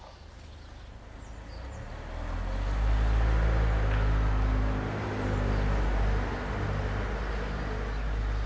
Sound effects > Vehicles
250427-15h36 Gergueil - Car in village
Subject : A car passing though the narrow streets of a village. Date YMD : 2025 04 27 15h36 Location : Gergueil France. Hardware : Zoom H5 stock XY capsule. Weather : Processing : Trimmed and Normalized in Audacity.
2025, car, H5, XY, Gergueil, 04, motor, Zoom, April, engine, Vehicle, Spring